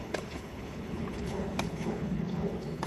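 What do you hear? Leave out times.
Tennis balls struck by rackets in a practice rally.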